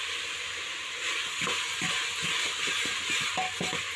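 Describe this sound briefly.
Pieces of cow feet being handled and dropped into an aluminium pressure cooker: a quick run of clunks and knocks against the pot and plastic colander.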